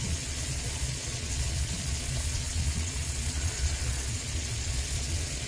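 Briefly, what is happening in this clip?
Steady hiss with a low hum underneath, unchanging throughout.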